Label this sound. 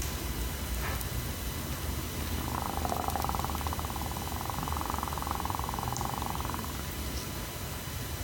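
room tone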